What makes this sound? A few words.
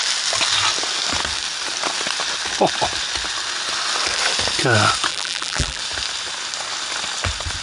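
frying pan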